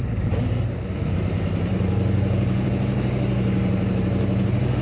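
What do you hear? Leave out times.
1993 Ford F-250's 7.3-litre IDI V8 diesel engine running at low speed as the truck crawls a dirt trail, heard close beside the front wheel.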